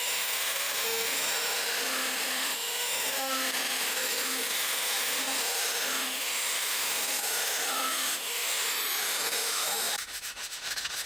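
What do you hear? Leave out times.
An angle grinder with a sanding pad grinds a steel knife blade, its motor whining steadily under the scraping.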